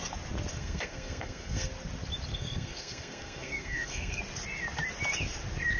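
Small birds chirping in short, repeated calls over a loud, steady low rumble, with a few sharp clicks of a steel knife against a wooden cutting board as roasted lamb is carved.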